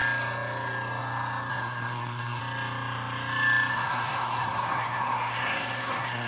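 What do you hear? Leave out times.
Bench grinder running with a steady motor hum while a steel lathe scraper is swept flat across the wheel to grind its main bevel: a continuous grinding hiss that swells and eases with the sweeps.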